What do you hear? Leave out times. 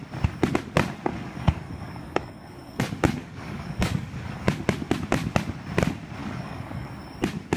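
Aerial fireworks at close range: shells bursting in many sharp reports over a rumbling, crackling background.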